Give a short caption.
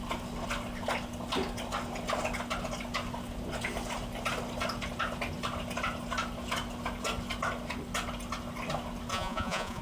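Two pot-bellied pigs eating breaded popcorn shrimp from metal bowls: a rapid, irregular stream of crunching, chewing and mouth smacks. A steady low hum runs underneath.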